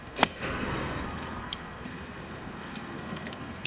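A golf iron strikes the ball on a full approach swing: one sharp click about three-quarters of half a second in. A steady rushing noise follows and slowly fades.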